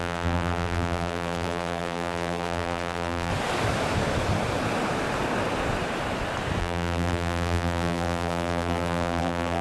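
Surf breaking on a sandy beach, a steady wash of waves, with wind buffeting the microphone.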